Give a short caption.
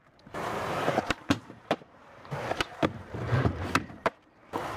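Skateboard rolling on concrete on soft 3D-printed wheels, in several runs of rolling noise broken by sharp clacks of the board popping, striking the ledge and landing.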